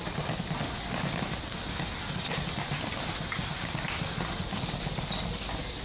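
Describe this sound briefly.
Electric bicycle rolling over bumpy grass, its frame and rear battery box giving irregular rattles and knocks. Crickets chirp steadily in the background.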